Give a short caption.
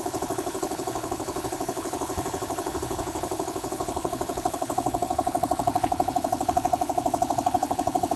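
Air compressor running steadily, its motor giving a fast, even pulsing drone, while a cup-type paint spray gun hisses as it sprays the finish coat.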